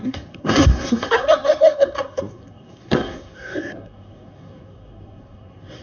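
Laughter: a loud burst about half a second in, then a quick run of short laughing pulses, and a brief sharp sound near two and a half seconds in.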